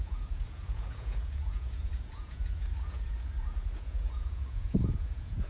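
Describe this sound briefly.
Insects chirping in the background.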